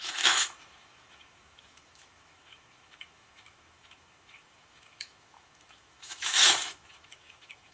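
Two slurps of cold somen noodles, each about half a second long, one right at the start and one about six seconds in, with a few faint light clicks between them.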